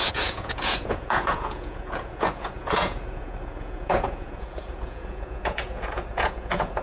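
A screwdriver and loose parts being worked inside an open Apple Xserve server's metal chassis: irregular small metallic clicks, taps and knocks, the loudest about three seconds in.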